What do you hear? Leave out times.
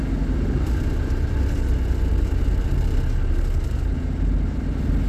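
Low rumble of an Isuzu Panther's engine and tyres heard from inside the cabin while creeping in heavy toll-road traffic.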